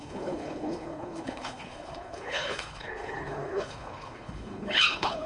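Shiba Inu puppies play-fighting, with small wavering growls and whines and two sharp, high-pitched yips, about two and a half seconds in and about five seconds in, the second the loudest.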